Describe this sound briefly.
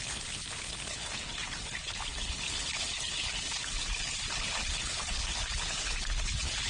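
Fish frying in a pan of bubbling oil: a steady crackling sizzle.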